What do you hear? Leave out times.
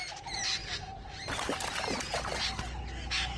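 Babblers bathing together in a small earthen water bowl: repeated splashing and wing-flapping in the water.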